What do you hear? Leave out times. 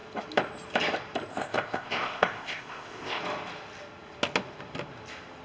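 Hand tools and parts being handled during dashboard disassembly: irregular clicks and knocks mixed with scraping and rustling.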